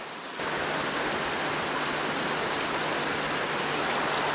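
River water running with a steady rushing noise, dipping briefly and coming back up about half a second in.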